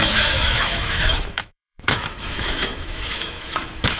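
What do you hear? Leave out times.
Skis scraping and sliding over snow in two stretches.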